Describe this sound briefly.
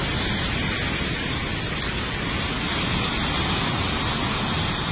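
Steady, even hiss of background noise, with a faint tick or two and no clear bird calls.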